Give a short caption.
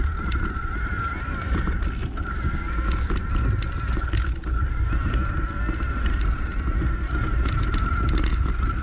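Wind buffeting the action camera's microphone as a low rumble while riding a rutted dirt track, with frequent knocks and rattles from the bumps and a steady high-pitched whine throughout.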